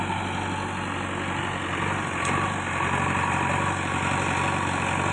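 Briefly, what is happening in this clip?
A JCB backhoe loader's diesel engine running steadily while the machine works.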